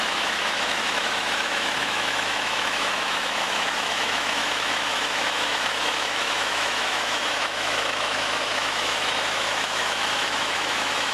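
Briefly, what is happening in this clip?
Heavy-haul truck's diesel engine running close by as the low-loader transport moves past, a steady engine rumble under a dense hiss.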